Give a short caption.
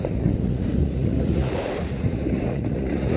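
Wind rushing over the microphone of a skier moving fast downhill.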